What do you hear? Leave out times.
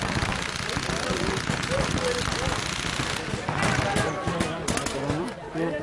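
Paintball markers firing in rapid strings of shots, several players at once, with shouting voices over the gunfire.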